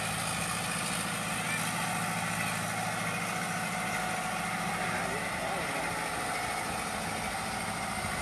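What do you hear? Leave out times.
Diesel engine of a Kobelco Yutani SK045 excavator running steadily, its pitch shifting a little as it works.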